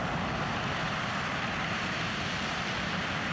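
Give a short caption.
Saab Gripen E fighter's single F414 turbofan jet engine running.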